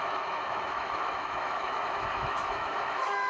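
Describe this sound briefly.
Diesel locomotive running steadily as a freight train passes.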